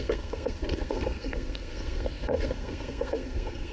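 Footsteps and rustling as a person walks through grass, in irregular short knocks, with one sharper knock a little past the middle.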